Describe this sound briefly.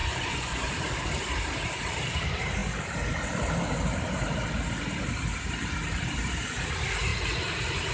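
D&S IQ Soft Touch 2.0 automatic car wash heard from inside the car's cabin: a steady rumbling wash of sprayed water and running wash machinery over the car.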